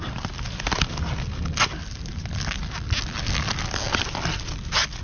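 A parcel's packaging being torn open and crinkled by hand, with irregular crackles and rips.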